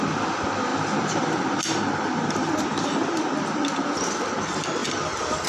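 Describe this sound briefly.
A steady mechanical hum, such as a fan, with a few sharp clicks and taps from tableware and snack packets being handled.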